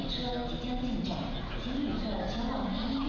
THSR Tainan Station, Guiren District - Walking through the station
From the station platform, To the hall, Go to the station exit